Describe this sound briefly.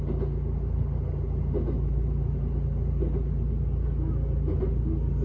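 ET122 diesel railcar running along the track, heard from the driver's cab: a steady engine hum under a rumble of wheels on rail, with occasional short clicks.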